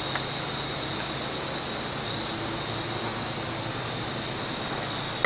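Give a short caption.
Husky H1301F air compressor.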